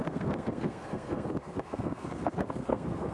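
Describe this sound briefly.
Wind buffeting the microphone on the open deck of a ship at sea, a steady rush with constant irregular gusts.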